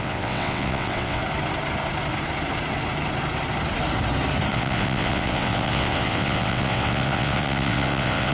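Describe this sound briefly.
A 2000 International F4900 dump truck's DT530 turbo diesel engine running as the truck drives.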